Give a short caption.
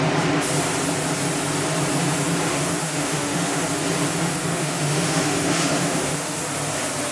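Paint spray gun hissing steadily as it sprays single-stage paint, with the hiss brightening in several short spells, over a steady low hum.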